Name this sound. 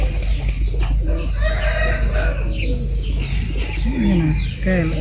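rooster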